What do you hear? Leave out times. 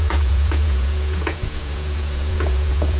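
Hard plastic parts of a toy kitchen set clicking and knocking as a piece is fitted into its base: about six sharp separate clicks.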